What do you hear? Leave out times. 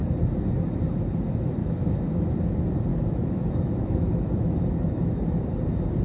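Cabin noise of an Airbus A320 on final approach, heard from a seat over the wing: a steady rush of engine and airflow noise with a few faint humming tones running through it.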